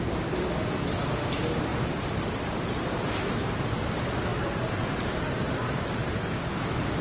frankfurt a. main, rebstock bath, sauna
in the sauna, footsteps in wet sandals, sounds of the bar
soundmap d: social ambiences/ listen to the people - in & outdoor nearfield recordings